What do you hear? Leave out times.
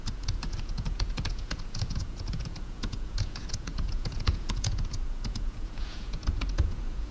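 Typing on a computer keyboard: faint, quick, irregular keystrokes, coming in short runs.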